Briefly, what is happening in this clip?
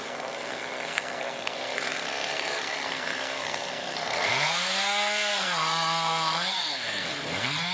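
Stihl chainsaw running and repeatedly revving up.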